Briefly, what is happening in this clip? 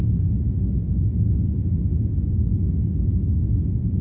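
Steady low rumble of a jet airliner heard from inside the passenger cabin: engine and air noise, unchanging throughout.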